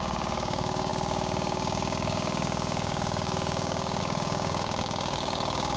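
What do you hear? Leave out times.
Small single-cylinder oscillating (wobbler) model engine running on air, a steady pitched hum whose pitch wanders as its speed changes.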